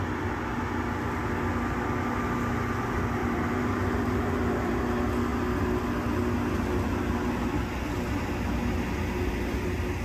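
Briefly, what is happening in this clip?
Loram rail grinding train running along the track, its diesel power units giving a steady mechanical hum with a few held tones, growing louder as it draws near and passes close by.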